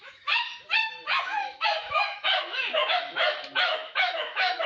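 A hunting dog barking rapidly and repeatedly, about two to three loud barks a second, starting about half a second in.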